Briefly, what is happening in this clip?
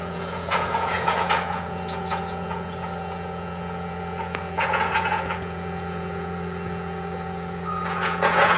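Skid-steer loader's engine running steadily as it moves over ground mats.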